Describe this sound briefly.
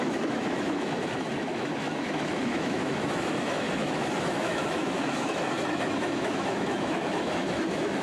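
Freight train cars rolling past at speed: a steady rumble with the clickety-clack of wheels over the rail joints.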